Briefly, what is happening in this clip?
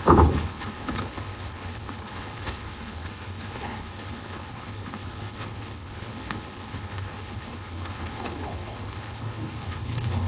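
Bánh chưng (sticky rice cake) pan-frying slowly in oil until crisp: a steady sizzle with scattered small pops.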